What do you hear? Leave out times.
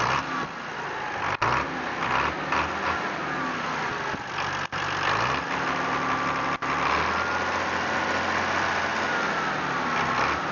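MTZ-1221 Belarus tractor's six-cylinder turbo diesel engine running and being revved up and down several times, its pitch rising and falling.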